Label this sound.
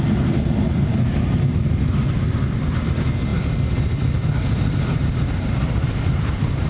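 jet engine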